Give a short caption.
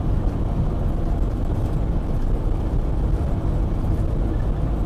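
A car driving along a sealed highway: a steady low rumble of tyres and engine that runs evenly throughout.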